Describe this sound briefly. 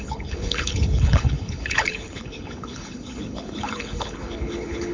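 Pond water splashing and trickling as hands dip and work a steel plate at the water's edge, with scattered small clicks.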